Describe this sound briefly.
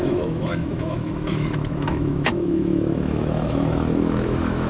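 A car engine running steadily, a low rumble throughout.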